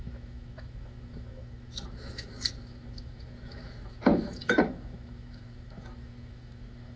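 Two sharp knocks about half a second apart: a glass Glencairn whisky glass set down on a wooden table, after a few faint clicks.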